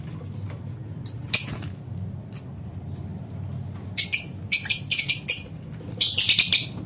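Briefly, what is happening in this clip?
Fischer's lovebirds giving shrill, high-pitched chattering calls in bursts: short volleys.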